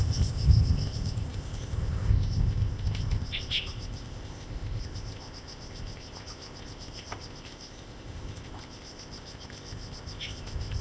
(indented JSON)
{
  "title": "大鳥溪, 大武鄉台東縣 - In the valley area",
  "date": "2018-04-13 17:10:00",
  "description": "In the valley area, Bird call, Dog barking, traffic sound\nZoom H2n MS+XY",
  "latitude": "22.38",
  "longitude": "120.90",
  "altitude": "28",
  "timezone": "Asia/Taipei"
}